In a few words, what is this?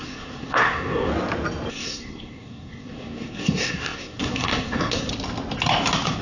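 water tap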